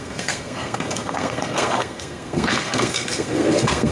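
Irregular light clicks and taps, with a few louder knocks in the second half.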